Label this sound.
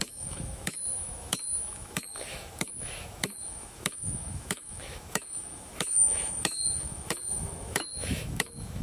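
hammer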